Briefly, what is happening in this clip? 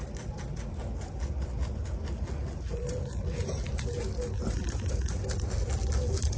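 Rabbit chewing a leaf and its stem: a quick, continuous run of small crisp crunches, with a few louder rustles of the leaf, over a low steady rumble.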